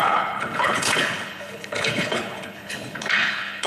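Scattered metal clinks and knocks from a diesel cylinder head, turbo attached, being lifted free of its engine block and handled, with a louder clunk and brief ringing right at the start.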